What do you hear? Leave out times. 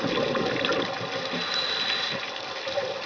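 Scuba diver breathing through a regulator underwater.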